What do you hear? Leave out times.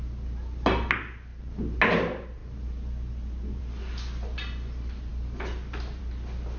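Pool balls clacking on a pool table.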